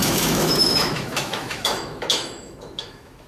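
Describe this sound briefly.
Forklift at work.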